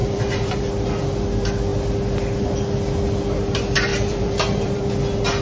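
About five light metal clicks and taps from teppanyaki cooking utensils on the griddle, the loudest about three and a half seconds in, over a steady hum and low room noise.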